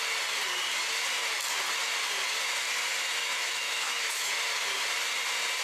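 Hydraulic torque-wrench pump running steadily under load, driving four HYTORC Avanti torque tools at once to tighten flange nuts, with a wavering hum under a loud, even machine noise and a few faint clicks.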